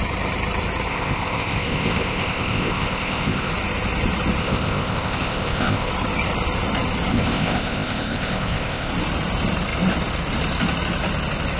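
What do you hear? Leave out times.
Tractor diesel engine running under load while hauling a fully loaded trolley through loose sand.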